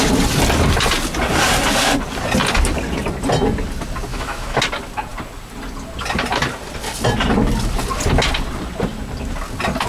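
Irregular creaks, knocks and rustles inside a small sailboat's cabin as the boat rolls in a swell.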